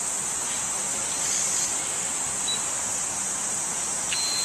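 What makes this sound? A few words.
toy gearbox motor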